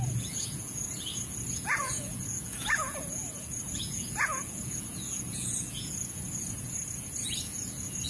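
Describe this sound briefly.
Grey francolin calling.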